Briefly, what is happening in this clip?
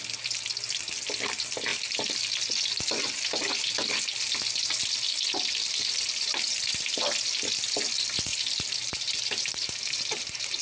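Chopped onion and garlic sizzling in hot oil in a wok, a steady high hiss with crackling.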